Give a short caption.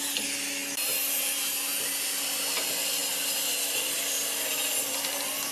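Handheld circular saw running and cutting through a thick hardwood slab: a steady motor hum under the hiss of the blade chewing through the wood.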